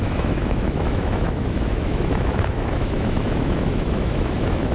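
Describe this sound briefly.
Freefall wind blasting across a skydiver's camera microphone, a loud continuous rush that swells and gusts.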